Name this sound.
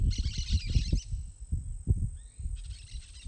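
birds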